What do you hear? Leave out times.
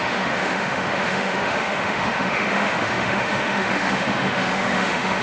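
Double-stack intermodal freight train's loaded well cars rolling past, steel wheels on rail making a steady rolling noise with a low hum underneath.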